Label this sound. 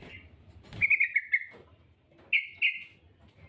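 bulbul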